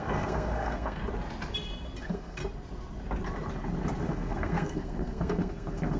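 Vintage electric tram running on its track: a steady low hum with scattered clicks and rattles, and a brief high squeal about one and a half seconds in.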